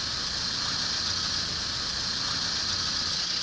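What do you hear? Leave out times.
A car engine running close by, with a strong hiss over a low rumble.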